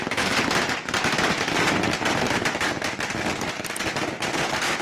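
A string of firecrackers going off on the ground, a dense, unbroken run of rapid sharp bangs.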